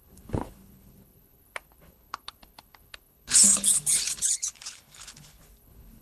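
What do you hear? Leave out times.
Scratchy rodent-like scrabbling and rustling.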